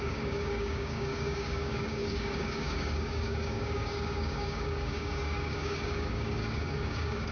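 Soundtrack of a projected video-art installation: a steady, dense low rumble with a held mid-pitched hum over it.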